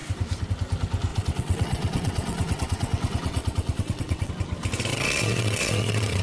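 Honda CG125 single-cylinder four-stroke engine running through a chrome aftermarket silencer. It idles with an even exhaust thump, about a dozen beats a second, then is revved up louder about four and a half seconds in.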